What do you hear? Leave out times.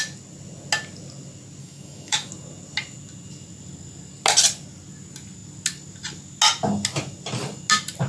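Metal spoon clinking and scraping against a glass baking dish while spreading béchamel sauce: scattered light taps and knocks.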